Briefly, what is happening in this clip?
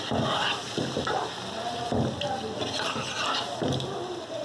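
Raw prawns sizzling in hot oil and fried masala in a pan, stirred with a spatula that scrapes and knocks against the pan at irregular intervals.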